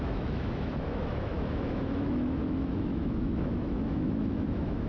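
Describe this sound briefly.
Off-road vehicle engine running at speed over sand dunes, its note wavering, under heavy wind rush on a helmet-mounted microphone.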